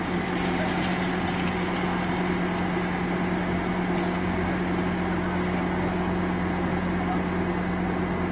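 Bobcat skid-steer loader running steadily while powering a hydraulic auger with a 6-inch bit in gravelly ground; a loud, even hum that holds one pitch throughout.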